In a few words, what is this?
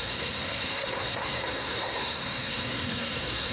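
drill press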